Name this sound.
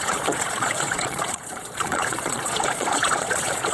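water on hull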